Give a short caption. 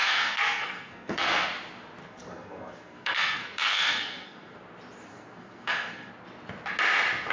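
Sparring sticks clacking together in bursts of several quick strikes with short pauses between, each hit sharp and ringing briefly.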